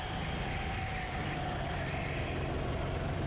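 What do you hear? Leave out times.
Go-kart engine running hard under the onboard camera, its pitch rising on the straights and falling into the corners, over a constant rush of wind and tyre noise.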